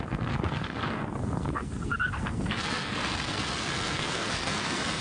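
Wind buffeting a phone microphone carried on a moving bicycle: a steady, loud rushing rumble that grows hissier about three seconds in. A brief faint high tone sounds about two seconds in.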